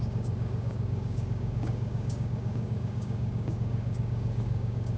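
A fishing boat's inboard engine running steadily under way, a deep even drone, with faint sharp clicks about twice a second.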